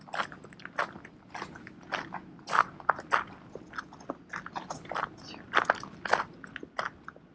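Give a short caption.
Footsteps crunching on gravel at walking pace.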